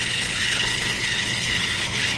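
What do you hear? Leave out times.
Battery-powered toy Thomas the Tank Engine's geared motor whirring with a high, slightly wavering whine as it pulls its wagons along plastic track, growing gradually fainter as the train runs away.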